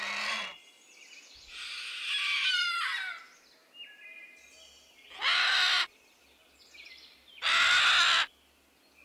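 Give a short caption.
Vulture giving harsh, rasping calls.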